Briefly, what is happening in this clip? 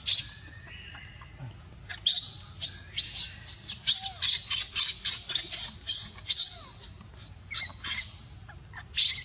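Baby macaque screaming in rapid trains of short, shrill squeals, bout after bout with short pauses between: a distress cry.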